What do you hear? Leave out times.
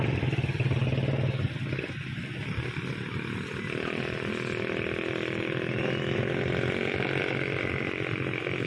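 Arriving airliner's engines running.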